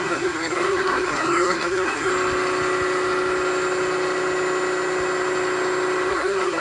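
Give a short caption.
Milling machine running steadily, its spindle turning a cutter that is machining a counterbore into a model steam engine cylinder casting, with a steady motor whine.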